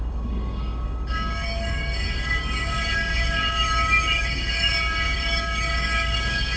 Sound effects > Human sounds and actions
Trash collector’s bell
The waste/refuse service in Oaxaca, Mexico, announces its morning collection round with a loud, clanging bell. Recorded in Oaxaca, Mexico, on a hand-held Zoom H2 in July 2023.